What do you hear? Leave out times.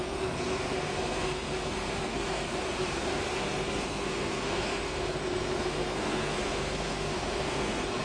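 Dog food production line running: a steady machinery noise with a constant hum.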